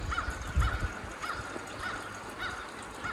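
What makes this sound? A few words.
bird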